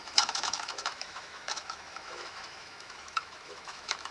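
Cardstock pieces of a die-cut paper box being handled and pressed together: soft rustling with a few sharp little clicks and taps, the loudest about half a second in.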